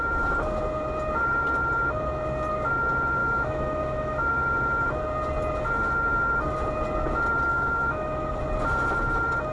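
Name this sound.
siren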